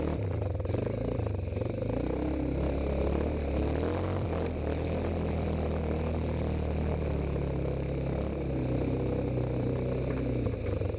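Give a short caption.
ATV engine running over a muddy trail, its note rising and falling with the throttle.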